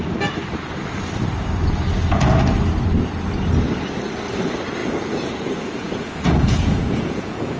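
Heavy diesel dump trucks and a bulldozer idling and working with a steady low rumble. A brief high tone sounds just after the start, and two loud bangs come about two and a half seconds in and again four seconds later, the first the loudest.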